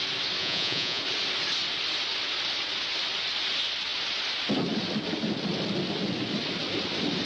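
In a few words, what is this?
thunderstorm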